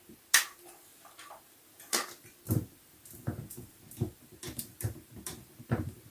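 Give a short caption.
Parts of a light stand being handled and fitted together: a run of irregular clicks and light knocks.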